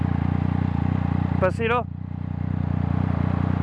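Yamaha MT-09 three-cylinder motorcycle engine ticking over at low speed with a steady low rumble from its loud exhaust. A short voice call cuts in just before the halfway point.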